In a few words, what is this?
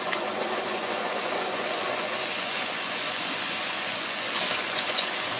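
deep frying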